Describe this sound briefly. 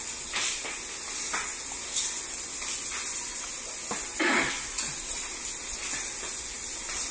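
Steady sizzling of food cooking on the stove, with a few light knocks of a utensil or pot.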